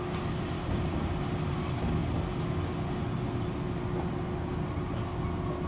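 Hankai Line streetcar running along the street, heard from inside the car: a steady rumble of the wheels on the rails and the running gear, with a constant low hum under it.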